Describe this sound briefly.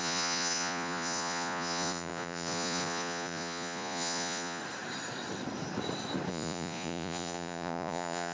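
Amtrak diesel passenger train running past across open country, a steady rush and rumble of the locomotive and its cars' wheels on the rails.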